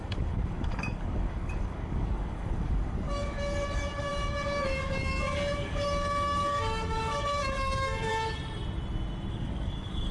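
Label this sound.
horn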